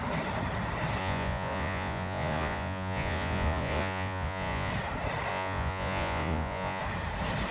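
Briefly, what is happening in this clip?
Class 66 diesel locomotive 66096, with its two-stroke V12 engine, approaches and passes at speed hauling a container freight train.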